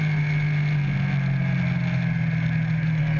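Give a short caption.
Off-road buggy engine running hard while driving, its pitch swinging up and down again and again as the throttle is worked, with a steady high whine alongside.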